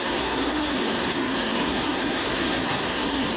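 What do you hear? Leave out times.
Carpet-cleaning extraction wand working across carpet: the extractor's vacuum runs steadily with a motor hum under the hiss of the spray jets.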